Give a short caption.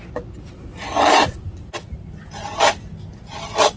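T-handle hand auger boring into a log.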